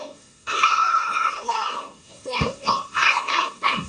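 Young girl chanting a cheer in a high voice: a short shout, a long held call, then a quick run of shouted syllables.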